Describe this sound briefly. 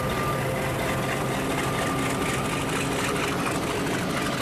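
Pakistan Railways GRU-20 diesel-electric locomotive running as it approaches slowly and passes close by.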